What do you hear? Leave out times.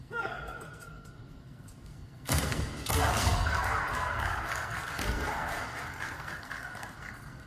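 Kendo bout in a large gym: sharp thumps of stamping feet on the wooden floor and bamboo shinai strikes, with the fighters' kiai shouts echoing in the hall.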